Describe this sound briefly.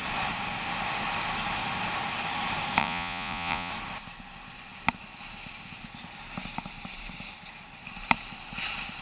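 Sliding downhill on packed, rutted snow.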